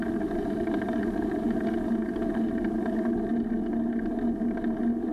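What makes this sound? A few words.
bicycle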